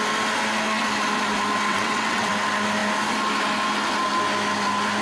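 Electric countertop blender running steadily at full speed, puréeing cooked spinach with eggs: a loud, even motor whine.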